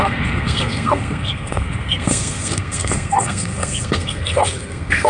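A hen clucking softly in short single notes every second or so, with call ducklings giving brief high peeps in between.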